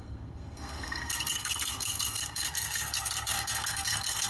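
Coin change machine paying out quarters: a fast, loud clatter of coins dropping into its metal tray, starting about a second in and going on for several seconds over a low hum.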